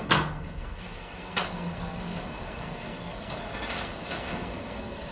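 Otis elevator's sliding car doors closing with two sharp thumps about half a second apart, then a single clunk about a second in and a steady low hum as the car sits ready to move.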